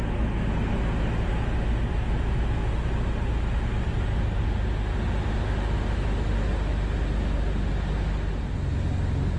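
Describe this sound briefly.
Bellanca Citabria's single piston engine running, heard inside the cockpit along with the rush of air, on final approach to land.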